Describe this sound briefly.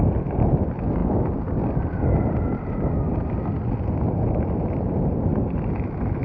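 Wind buffeting the microphone and the rough rumble of an Evolve electric longboard's all-terrain tyres rolling down a gravel road.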